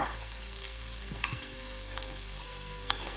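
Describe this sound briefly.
Salt going into a bowl of chopped salsa and a spoon stirring it.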